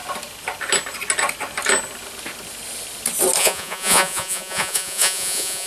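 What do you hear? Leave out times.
Irregular clicks, rattles and short creaks as a mini bike's rear end is rocked over by hand on a wooden lean-mechanism rig, its twin shock units working against the lean.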